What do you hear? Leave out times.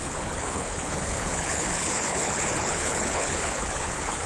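Steady wind on the microphone and small waves washing against the shoreline rocks.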